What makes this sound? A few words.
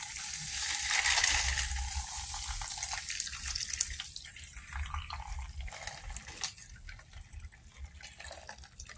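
pouring water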